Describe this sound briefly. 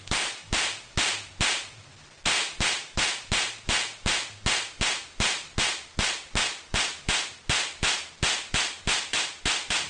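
High-voltage sparks from a home-built plasma spark plug circuit: the charged high-voltage capacitors dump across the spark gap and fire the plug, each discharge a sharp snap.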